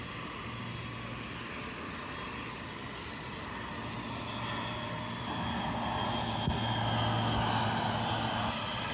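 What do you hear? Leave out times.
Aircraft on approach passing low overhead with its engines running.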